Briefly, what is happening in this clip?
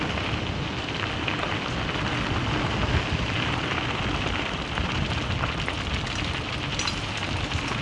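Vehicle driving steadily on a gravel road: the continuous crunch and rumble of tyres rolling over loose stones, with scattered small stone clicks.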